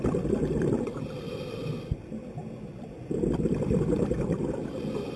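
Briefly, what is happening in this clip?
A scuba diver breathing through a regulator, heard underwater through the camera housing.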